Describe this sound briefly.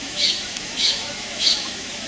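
A bird calling again and again.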